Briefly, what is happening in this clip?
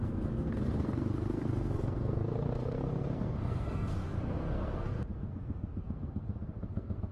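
Motorcycle engine heard from the rider's own bike, with wind rush.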